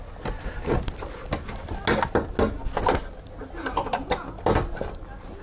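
Plastic AT power-supply connectors being handled and pushed onto a 286 motherboard's power header: a scattered series of clicks and knocks, the loudest about two, two and a half and four and a half seconds in.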